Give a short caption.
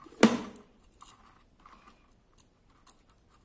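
Small plastic clicks and handling noises as hands work a torch's rocker switch and its wires inside the plastic housing.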